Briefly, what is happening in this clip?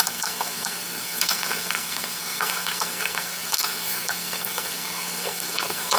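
Plastic Play-Doh tools and a plastic tray giving light, irregular clicks and taps against the tabletop as clay strands are cut and laid out.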